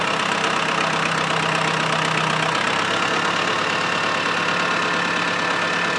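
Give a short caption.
Old Valmet 872K forwarder's diesel engine running steadily while its hydraulic crane loads sawmill slabs. A whine steps up and down in pitch several times as the crane works.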